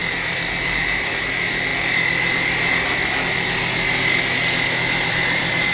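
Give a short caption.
Tineco Pure One S12 cordless stick vacuum running on carpet: a steady high-pitched motor whine over the rush of suction as the powered brush head picks up porridge oats and sawdust. In auto mode the suction steps up as it senses the heavy dirt.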